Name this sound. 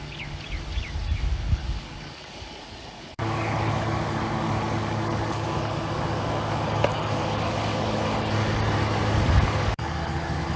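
vehicle engine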